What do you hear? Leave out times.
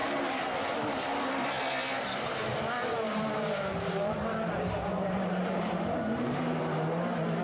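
Super 1600 rallycross cars' small four-cylinder engines revving hard, the pitch rising and dropping repeatedly with gear changes and lifts as the cars race past.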